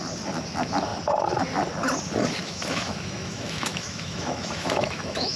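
A pig grunting a few times, the loudest about a second in, with scattered clicks and rustles of footsteps on dry ground.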